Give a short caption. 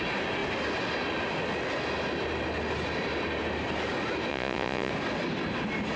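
Freight train tank cars rolling past at steady speed: continuous, loud wheel-on-rail noise. A few thin, steady high-pitched ringing tones run over it.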